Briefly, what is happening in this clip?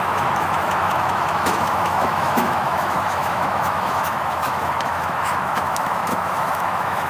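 Hoofbeats of a Percheron gelding trotting in hand on dirt: a run of faint, irregular footfalls over a steady background hiss.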